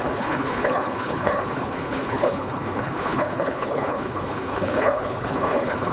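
Automatic plastic bottle cap assembling and slitting machine running: a steady mechanical clatter with knocks about once a second.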